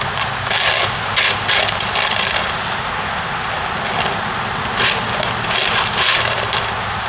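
Plastic frisbee scraping on asphalt as a dog paws and bites at it, failing to get it off the flat surface. The scraping comes in two bunches of short rasping strokes, over a steady low hum.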